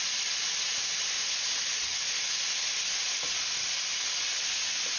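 Thin marinated minute steaks sizzling steadily on the hot plates of an OptiGrill electric contact grill, preheated on its steak searing setting, with sliced mushrooms frying in a pan alongside.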